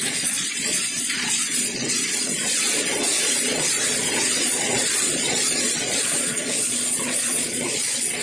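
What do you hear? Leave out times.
Power loom converted to rapier weaving, running steadily while it weaves: a loud, continuous mechanical noise with a fast, even beat.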